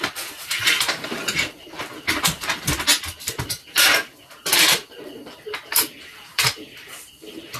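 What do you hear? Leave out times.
Irregular clicks, taps and light scraping of a screwdriver and metal parts as a portable embroidery machine is taken apart by hand.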